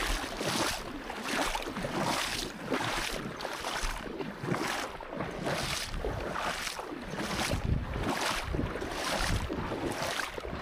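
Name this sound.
footsteps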